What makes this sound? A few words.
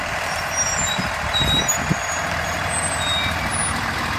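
bus engine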